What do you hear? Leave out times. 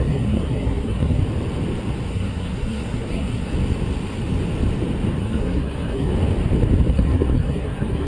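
Wind buffeting a handlebar-mounted camera's microphone as a road bike descends at speed: a steady low rumble, with a few faint knocks.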